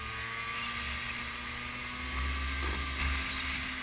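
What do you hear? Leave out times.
Go-kart engine running under the camera, its pitch rising and falling as the kart speeds up and slows through the laps, with wind rumbling on the microphone.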